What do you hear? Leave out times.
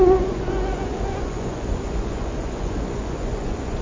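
Summer forest ambience: a steady high-pitched chirring of insects.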